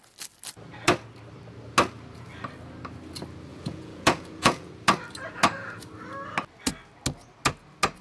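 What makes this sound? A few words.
fish scaler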